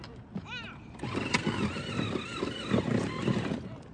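Electric ride-on toy truck's motor and gearbox whining steadily for a couple of seconds as it drives, with a click about one and a half seconds in. A short high gliding voice sound comes just before it.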